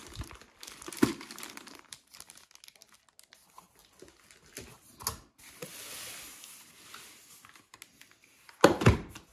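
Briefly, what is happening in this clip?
Cardboard packaging and a plastic bag being handled: rustling and crinkling as a box is opened and a wrapped power tool is moved inside its cardboard insert.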